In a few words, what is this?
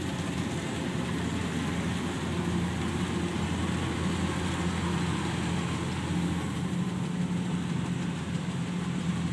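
combine harvester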